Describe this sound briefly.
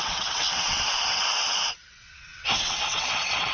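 Compressed air from an air duster hissing through a thin nozzle into the spark plug wells of an engine, blowing out sand. It comes in four long blasts with short pauses between them.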